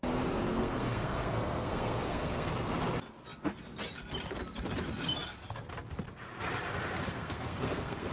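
Loud rushing road noise of a caravan towed at speed. From about three seconds in, its loose contents clatter and bang as the trailer is thrown about.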